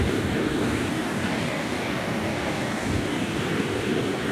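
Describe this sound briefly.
River water pouring over a low dam into churning white-water rapids: a steady, deep rush.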